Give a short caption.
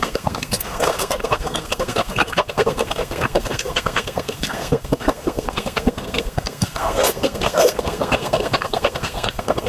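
Close-miked eating of spicy tteokbokki rice cakes in sauce: chewing with a dense stream of short wet mouth clicks and smacks.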